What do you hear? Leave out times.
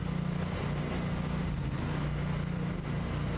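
Pressure washer's engine running steadily at a constant speed.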